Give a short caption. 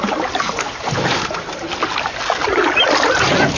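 A flock of birds calling.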